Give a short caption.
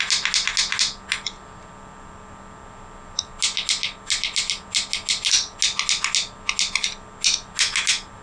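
Small push buttons on a Ulanzi VL40 pocket LED light being clicked in quick runs, several bursts of many clicks each.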